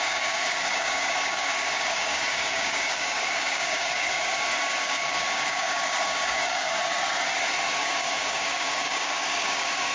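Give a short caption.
Handheld blow dryer running steadily on heat, a continuous rush of air with a thin steady whine.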